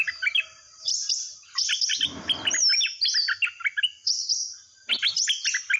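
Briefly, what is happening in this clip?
Several pet songbirds of different kinds singing at once: rapid chirps and trills overlapping almost without a break, with a short, high, hooked whistle repeated over and over.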